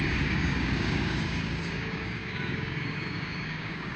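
Street traffic noise with motorbikes going by, over a steady low rumble.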